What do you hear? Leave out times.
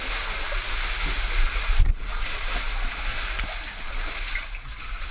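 Muddy water splashing and sloshing in repeated surges as people wade through it, over a low rumble on the microphone.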